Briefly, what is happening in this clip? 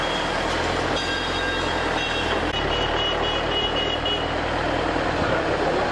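ACE forklift running and manoeuvring, its engine a steady drone, with a high reversing alarm beeping on and off in several stretches.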